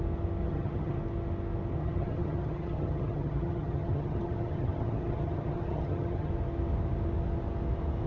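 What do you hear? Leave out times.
2021 Subaru Crosstrek's 2.5-litre boxer four-cylinder under full-throttle acceleration, heard inside the cabin: the CVT holds the engine at a steady drone while speed climbs.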